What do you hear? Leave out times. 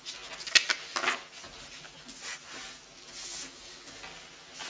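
Pens scratching on paper and sheets of paper being handled and turned, as papers are signed.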